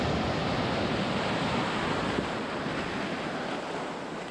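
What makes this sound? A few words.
ocean waves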